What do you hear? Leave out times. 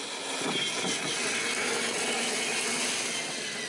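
Axial SCX6 1/6-scale RC crawler's electric motor and gear drive whining as it drives over dry leaf litter, with the tyres crackling through the leaves.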